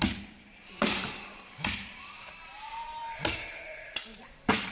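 Five sharp chopping blows, about a second apart with one longer gap, each a short crack.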